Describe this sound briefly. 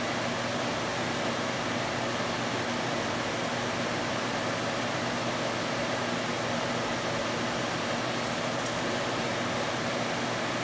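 Lampworking bench torch burning with a steady rushing hiss, over a faint low hum.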